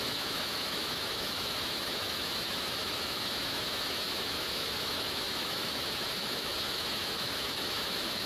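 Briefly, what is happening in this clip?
Creek water rushing steadily over a small rocky cascade.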